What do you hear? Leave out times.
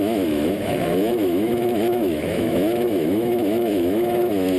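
On-board sound of a 250-class motocross bike's engine at race pace, the revs climbing and dropping over and over through the gears.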